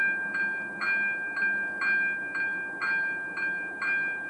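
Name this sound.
crossing bell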